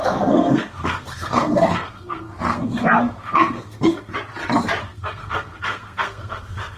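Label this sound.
dog and cat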